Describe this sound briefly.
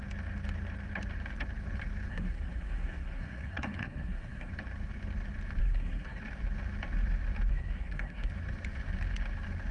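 Land Rover Discovery 300Tdi's 2.5-litre four-cylinder turbodiesel running as a steady low rumble while the truck crawls along a muddy track, with scattered sharp ticks throughout.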